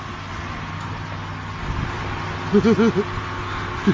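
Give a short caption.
Heavy off-road logging truck's engine running under load as it fords a deep river, with water rushing and splashing around the cab and load.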